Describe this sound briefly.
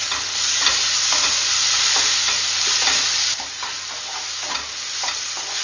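Wooden spatula stirring and scraping chopped tomato, onion and chillies around a non-stick kadai, over the sizzle of frying oil as the tomato cooks down soft in the masala.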